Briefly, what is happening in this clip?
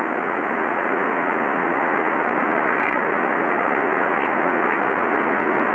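Steady hiss of AM radio static through a portable receiver's small speaker, cut off above and below like telephone-band audio.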